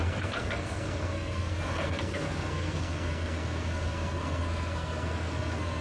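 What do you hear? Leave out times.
Doosan DX225LCA crawler excavator's diesel engine running steadily as the machine works.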